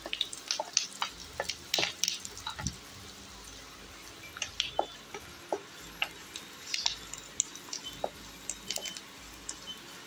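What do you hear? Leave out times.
Curry leaves and chopped garlic frying in hot ghee in a kadhai.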